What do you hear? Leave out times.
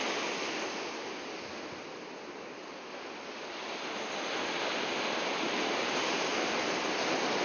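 Ocean surf breaking and washing up a sandy beach.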